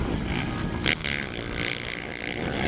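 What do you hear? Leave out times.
Several race quads (sport ATVs) running hard on a dirt track, their engines revving up and down as the riders work the throttle through the pack.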